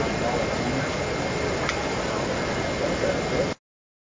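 Steady hum and hubbub of a busy exhibition hall, with indistinct voices in the background and a brief click about two seconds in. The sound cuts off abruptly shortly before the end.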